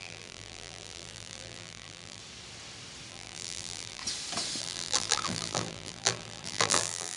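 Semi-automatic tissue bag-packing machine: a steady hiss. From about three and a half seconds in comes a quick run of sharp clicks and crinkles of plastic film, with a strong burst of air hiss near the end as a tissue pack is bagged.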